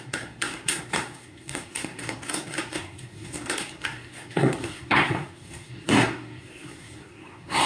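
A deck of cards shuffled by hand: a run of quick, light card clicks, then a few sharper snaps a little past the middle and a brief rustle near the end.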